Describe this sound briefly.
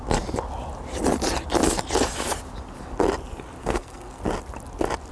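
A person eating instant noodles (spicy Teumsae ramen mixed with Chapagetti): a run of short chewing and slurping mouth sounds.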